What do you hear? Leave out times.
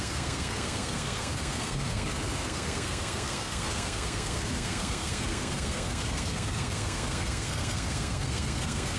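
Steady rain.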